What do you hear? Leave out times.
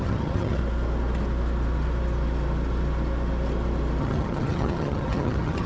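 Toro zero-turn mower's engine running steadily at a constant level.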